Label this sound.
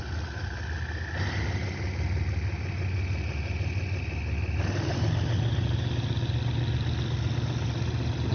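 diesel locomotive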